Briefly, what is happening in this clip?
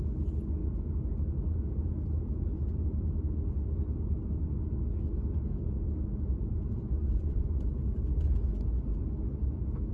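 Steady low rumble of cabin noise inside a Boeing 737 MAX 9 airliner.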